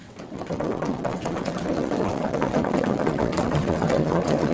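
A small group clapping: quick, dense applause that builds up about half a second in and then keeps going steadily.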